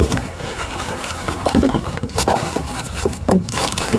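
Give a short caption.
Irregular knocks and clunks of someone rummaging and handling things inside a small sailboat's cabin, with light rustling between them.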